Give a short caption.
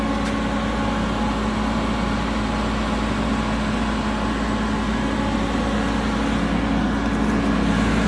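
Anderson CNC router powered up and running.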